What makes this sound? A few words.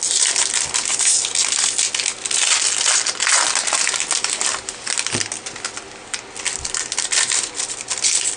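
card pack wrapper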